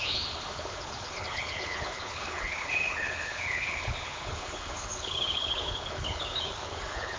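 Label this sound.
songbird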